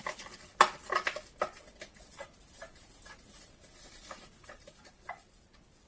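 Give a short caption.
Aluminium foil baking cups handled over a stainless steel tray: soft crinkles and light taps of foil, with a silicone pastry brush rubbing inside a foil cup to grease it. The sounds come in scattered clusters.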